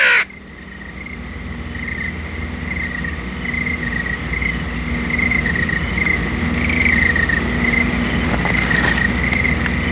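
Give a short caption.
Crows cawing.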